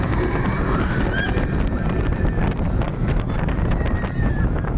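Wind rushing and buffeting over the microphone of a rider on a moving roller coaster, a loud steady rumble with scattered rattling clicks and faint voices under it.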